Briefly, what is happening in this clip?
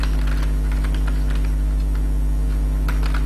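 Loud, steady electrical mains hum picked up by the recording setup, with faint, irregular clicks of computer keys being typed.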